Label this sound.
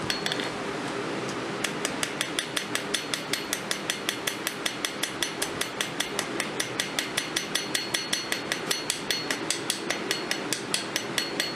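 hammer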